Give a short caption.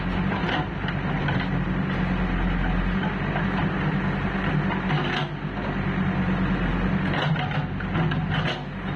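Backhoe loader's diesel engine running steadily while its bucket digs into a pile of soil, tree roots and broken roof tiles, with irregular sharp cracks and scrapes as roots and debris break and shift.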